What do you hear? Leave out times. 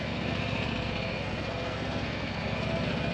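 2021 Harley-Davidson Street Bob 114's Milwaukee-Eight 114 V-twin running steadily while the bike is ridden along at road speed, heard from the rider's position.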